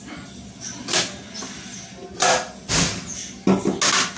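Kitchen knife cutting a carrot on a cutting board: a few sharp, irregular knocks of the blade hitting the board, the loudest about two and a half seconds in.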